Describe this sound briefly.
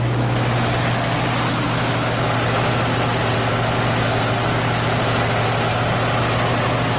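1982 Ford F-150's carbureted engine idling steadily just after a cold start, running on a choke set by hand because the automatic choke is not engaging.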